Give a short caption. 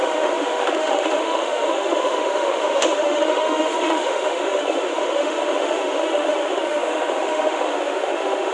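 JCB 3DX backhoe loader's diesel engine running steadily under load with a rattle as the front loader bucket pushes soil.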